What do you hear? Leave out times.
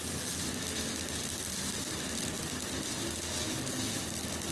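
Stick (shielded metal arc) welding on a steel axle shaft: the arc crackles and sizzles steadily.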